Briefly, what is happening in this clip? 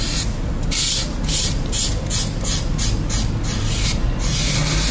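Felt-tip marker rubbing faintly across sketchbook paper in quick, repeated back-and-forth strokes as an area is coloured in.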